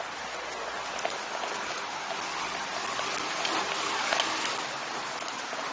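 Footsteps of a crowd of runners on the road: a dense, steady rush of shoe strikes that swells a little about three seconds in.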